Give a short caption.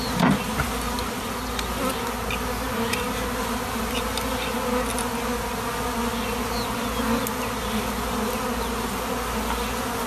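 Honeybees buzzing steadily in a steady hum around an open top bar hive as a new package colony is installed.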